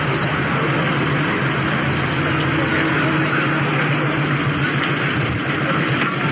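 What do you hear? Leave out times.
Several vintage motorcycle engines running together in a steady low drone.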